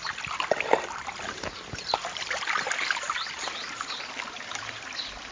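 Water trickling and splashing out of a small spring-fed pool as its outlet is opened to drain it, with scattered small drips and splashes throughout.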